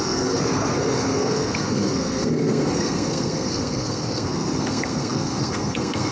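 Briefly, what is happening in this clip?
Steady outdoor background of a high, even insect drone.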